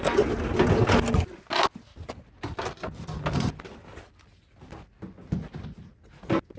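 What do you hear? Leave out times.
Handling noise as an air dryer is strapped to a hand truck: rustling cardboard and a strap being pulled.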